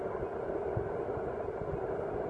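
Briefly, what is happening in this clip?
Steady, muffled underwater rumble and hiss picked up by a submerged camera.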